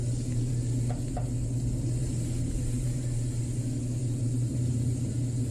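Ribeye steak sizzling as it sears on a hot ridged grill pan, over a steady low hum. Two faint clicks sound about a second in, as metal tongs touch the pan.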